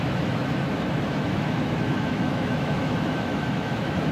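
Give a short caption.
Touchless car wash dryer blowers running loud and steady with a high whine.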